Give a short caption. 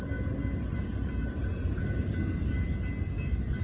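Intermodal container well cars of a freight train rolling through a grade crossing with a steady low rumble, while the crossing signal's bell rings over it.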